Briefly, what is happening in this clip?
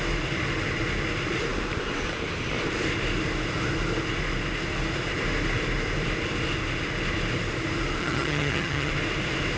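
Stroked two-stroke outboard motor on a boat, running steadily at speed.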